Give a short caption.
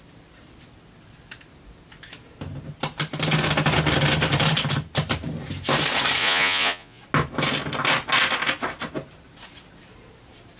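A deck of tarot cards being shuffled by hand.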